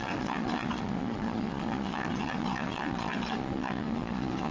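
Spoon stirring and scraping a thick glue-and-paint slime mixture around a plastic bowl, in quick repeated strokes, a few a second.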